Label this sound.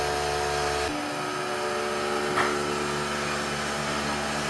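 machine hum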